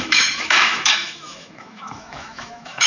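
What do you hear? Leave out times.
Fighting spears clashing: a quick run of about six sharp clacks and knocks.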